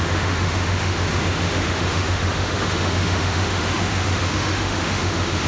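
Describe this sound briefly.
Motor boat's engine running steadily under way, a constant low drone, with the rush of the churning wake and water along the hull.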